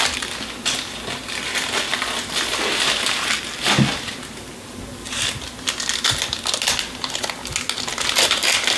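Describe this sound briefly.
Foil wrappers of Panini baseball card packs crinkling and tearing as the packs are ripped open by hand, in irregular bursts with short lulls between.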